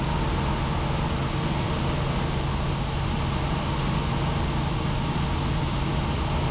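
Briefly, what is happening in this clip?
Helicopter in flight: a loud, steady drone of engine and rotors with a strong low hum that does not change.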